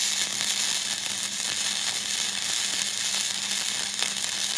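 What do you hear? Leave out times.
Flux-core (gasless) wire-feed welding arc from a Hobart Handler 140, running steadily as a vertical-down bead is laid.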